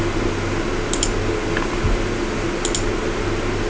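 Two soft computer mouse clicks, each a quick double click-clack, about a second in and again near the three-second mark, over a faint steady hum.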